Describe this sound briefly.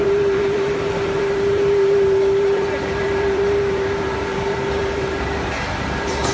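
Automatic loading/unloading CNC router machine running.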